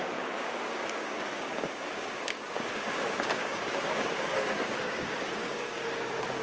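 Toyota truck driving over a rough dirt track, heard from inside the cab: a steady rush of tyres on dirt and gravel over the engine's low hum, with a few sharp knocks from bumps or stones.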